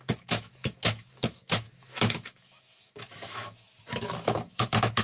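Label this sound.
staple gun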